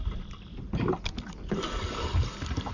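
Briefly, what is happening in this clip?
Spinning reel being cranked as a hooked bass is reeled in to the boat, with scattered clicks and knocks of rod and boat.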